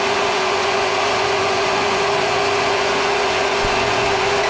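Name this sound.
drill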